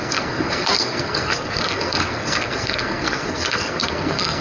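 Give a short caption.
Screwdriver tightening the silver neutral terminal screw on an electrical outlet over a looped wire: scattered light metallic clicks and ticks.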